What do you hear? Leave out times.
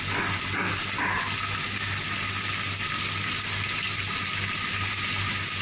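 Chopped vegetables sizzling in hot oil in a pressure cooker: a steady frying hiss.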